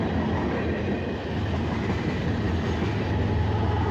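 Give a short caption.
Freight cars of a passing freight train rolling by close, their steel wheels clattering steadily over the rails.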